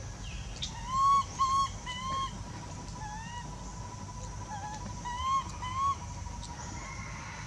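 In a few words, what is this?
macaque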